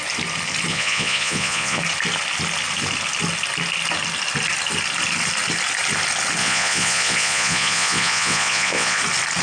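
Marinated chicken sizzling and frying as it goes into hot oil and ghee in a pan: a steady frying hiss that grows slightly louder, with a couple of light clicks.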